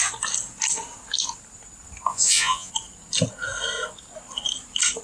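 Close-miked chewing and wet mouth smacks from eating chicken satay in peanut sauce, with sharp sticky clicks at irregular intervals.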